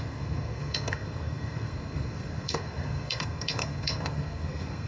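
Sharp key clicks, about ten in all: one near the start, a pair about a second in, then a quick run of taps, as jog keys are pressed to step the CNC mill's axis in small increments toward the probe's zero. A steady low hum runs underneath.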